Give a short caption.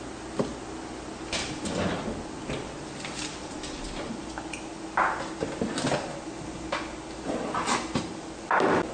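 Kitchen handling sounds while ingredients are taken out.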